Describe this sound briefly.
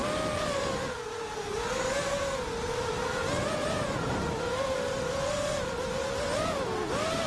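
A Misfit 210 FPV racing quadcopter's Cobra 2204 2300kv brushless motors spinning DAL 5045 tri-blade propellers, heard from the GoPro on the quad.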